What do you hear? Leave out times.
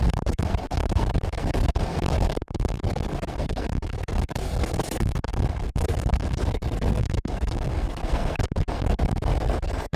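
A diesel-hauled passenger train running, heard from on board: a loud, steady rumbling noise, heaviest in the low end and broken by many brief dropouts.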